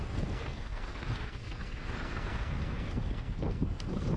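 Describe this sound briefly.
Wind rushing and buffeting on an action camera's microphone during a fast mountain bike descent, a steady low rumble, with tyres crackling over loose gravel and dirt and the bike rattling.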